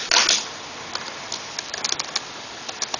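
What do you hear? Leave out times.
Keystrokes on a computer keyboard.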